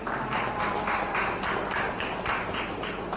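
Scattered audience applause: a modest number of people clapping in loose, uneven claps that thin out and quieten near the end.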